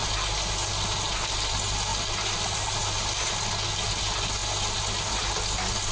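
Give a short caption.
Steak sizzling in a hot pan: a steady, dense sizzle with fine crackling, over a low steady hum.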